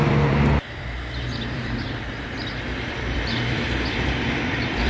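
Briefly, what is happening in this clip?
Outdoor countryside ambience.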